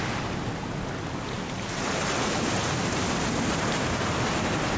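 Ocean surf washing around the pier pilings, a steady rush of water that swells louder about two seconds in.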